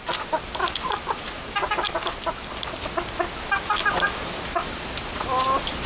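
Flock of hens clucking softly in short calls while feeding, with one longer, steadier call about five and a half seconds in. Many quick sharp taps run through it, the sound of beaks pecking at lettuce and the ground.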